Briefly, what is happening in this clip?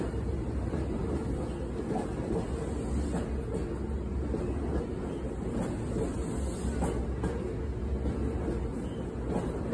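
Hankyu electric train running past the platform, its wheels clicking over rail joints over a deep rumble.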